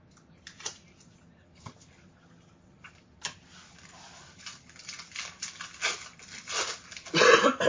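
A foil Bowman Chrome baseball card pack wrapper crinkling in gloved hands, with a few light clicks before, then tearing open in a loud crackle near the end.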